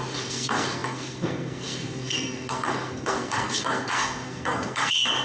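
Table tennis ball clicking off the rackets and bouncing on the table in a rally, a hit about every half second, over a steady low hum.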